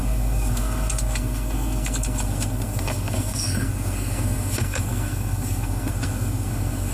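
Scattered soft clicks of a BMW iDrive controller knob being turned and pressed as the dashboard screen's menus change, over a steady low hum in the car's cabin.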